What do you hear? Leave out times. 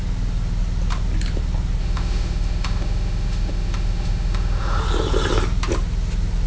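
Small teacup being sipped from and handled.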